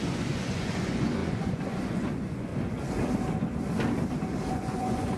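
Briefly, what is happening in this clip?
Narrow-gauge steam locomotive pulling away.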